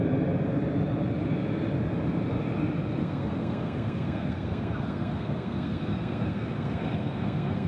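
Jet engine of an F-35A Lightning II (a single Pratt & Whitney F135 afterburning turbofan) roaring steadily as the fighter flies its display overhead, the sound heavy in the low range.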